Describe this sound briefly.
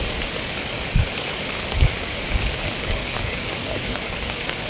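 Steady rain falling, an even hiss, with a few brief soft low thuds.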